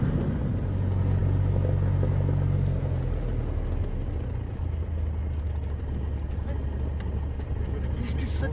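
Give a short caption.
Cessna 170B's six-cylinder Continental engine and propeller heard from inside the cockpit during a landing.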